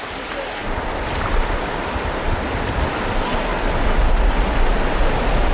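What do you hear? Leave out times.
Fast river current rushing and splashing close around a kayak, with paddle strokes in the water.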